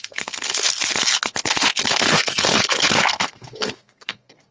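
Plastic-foil wrapper of a 2020 Panini Diamond Kings baseball card pack crinkling and tearing as it is ripped open: about three seconds of dense crackling, loudest in the middle, dying away to a few clicks.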